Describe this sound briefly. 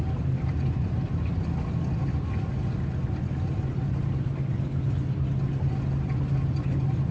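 Steady rain falling, with a constant low hum underneath.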